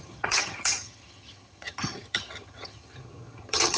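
Light clicks and clacks of hard plastic as a hand handles the pieces of a plastic cat food maze. They come in a pair early, another pair about two seconds in, and a quick cluster near the end.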